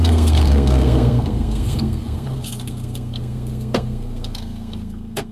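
Rally car engine heard from inside the cabin, dropping from a drone to a steady idle after about a second and a half as the car slows at the marshals. Two sharp clicks come about three and a half and five seconds in, and the sound fades away at the end.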